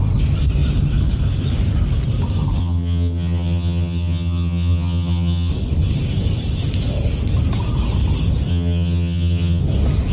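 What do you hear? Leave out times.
Outdoor ambience.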